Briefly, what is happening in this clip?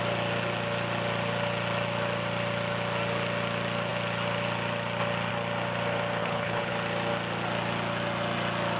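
Petrol-engine hot-air balloon inflator fan running steadily at a constant speed, blowing air into the envelope during cold inflation.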